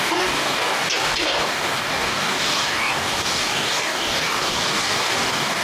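Bald eagle calling: a run of about five short, high whistled notes, each rising in pitch, starting about two seconds in. Underneath is a steady rush of running water, with two sharp clicks about a second in.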